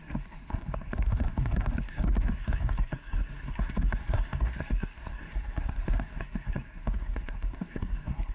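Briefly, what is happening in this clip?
Motorcycle riding over a loose gravel and rock track.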